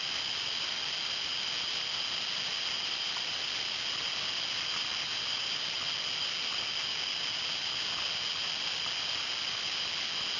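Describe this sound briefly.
Kawasaki ZR-7S air-cooled inline-four motorcycle running at speed, its engine mixed into a loud, steady rush of wind and road noise on a bike-mounted microphone.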